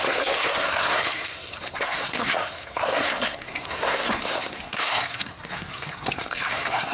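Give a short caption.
Irregular splashing and sloshing of shallow muddy water as fish are scooped up with a rope net and tipped into a bucket of water holding a carp.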